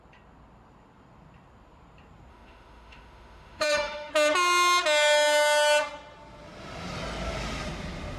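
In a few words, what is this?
train horn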